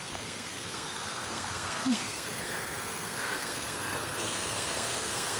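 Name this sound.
waterfall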